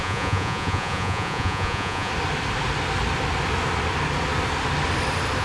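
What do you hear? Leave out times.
Heavy earthmoving machinery's diesel engine running steadily under load.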